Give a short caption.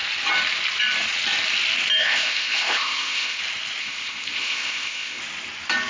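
Diced raw mango sizzling in hot oil in a metal kadai over a high flame, while a steel spatula stirs it, scraping and clinking against the pan at irregular intervals with brief metallic rings.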